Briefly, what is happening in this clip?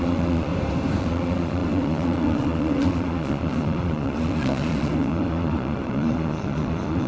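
Regional train running, heard from inside the passenger carriage: a steady rumble of wheels and running gear with a faint hum that comes and goes.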